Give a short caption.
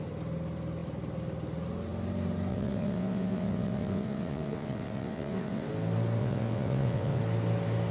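Outboard motor of a small boat running steadily under way.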